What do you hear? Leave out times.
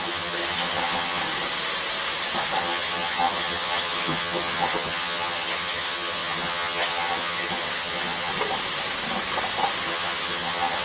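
Ground meat sizzling steadily in a pot, the sound of the fat and liquid having been cooked off.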